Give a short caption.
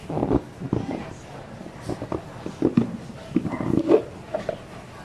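A plastic food container and its lid being handled and opened: scattered light knocks and scrapes of plastic.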